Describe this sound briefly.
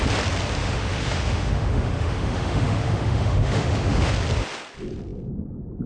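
Ocean surf: waves washing in and out in slow swells.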